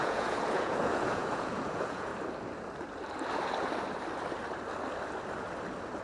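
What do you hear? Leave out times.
Sea waves washing and foaming over breakwater rocks.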